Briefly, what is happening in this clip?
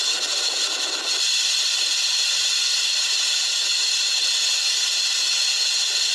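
Hurricane wind and wind-driven rain making a steady hiss.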